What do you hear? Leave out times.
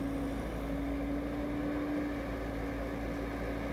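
Caterpillar crawler excavator's diesel engine and hydraulics running steadily under load while digging and lifting soil, a loud steady drone whose pitch rises and dips slightly as the arm works. A single sharp knock comes late on.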